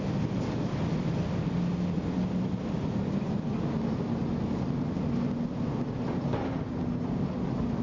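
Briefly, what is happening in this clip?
Machinery inside the Silver Spade, a Bucyrus-Erie 1950-B electric stripping shovel, running loud and steady as the deck and upper works swing.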